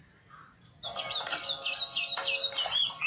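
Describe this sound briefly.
Bird chirping: a few faint high chirps.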